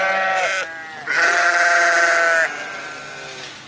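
Sheep bleating, several long wavering calls one after another; the loudest starts about a second in and holds for over a second.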